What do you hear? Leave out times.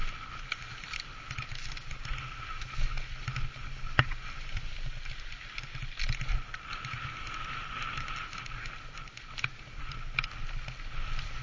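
Mountain bike riding fast down a rough dirt trail, heard from a camera on the bike or rider: a steady rumble of tyres and rattle of the bike over the ground, with wind on the microphone and a steady high hum. A few sharp knocks from bumps come through.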